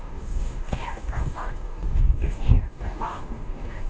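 A person whispering, breathy and without clear words, with a few soft low thumps.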